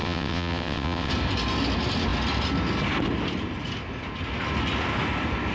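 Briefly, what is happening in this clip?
Ore-train hopper wagons rolling past close by: a steady rumble of wheels over the rail joints with a clickety-clack and a faint steady high ring.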